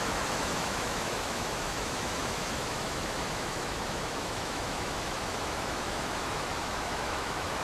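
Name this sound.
ambient noise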